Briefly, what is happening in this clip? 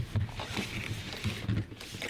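Handling noises.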